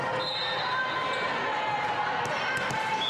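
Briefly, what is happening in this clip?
Indoor volleyball in a large sports hall: a steady din of many players' and spectators' voices calling and shouting, echoing off the hall, with sharp slaps of the ball being hit and bouncing on the court.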